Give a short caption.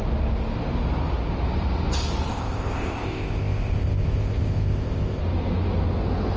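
Neoplan bus engine idling with a steady low rumble.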